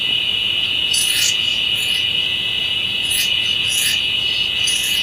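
A cricket trilling on one steady high pitch, faint. Over it, about five soft crisp snips and rustles of scissors cutting a paper pattern, starting about a second in.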